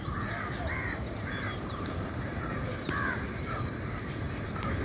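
Crows cawing repeatedly, short calls every half-second to a second, over a steady low rumble, with faint high chirps of small birds. A single sharp click about three seconds in.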